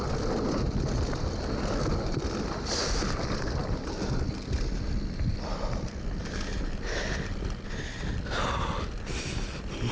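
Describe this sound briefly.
Mountain bike riding fast down a rocky gravel trail: wind buffeting the action camera's microphone over tyres rolling on loose stone and the bike rattling over the bumps.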